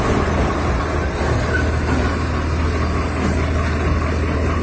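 Diesel engines of a Swaraj 855 and a Mahindra 255 tractor running steadily with a low drone.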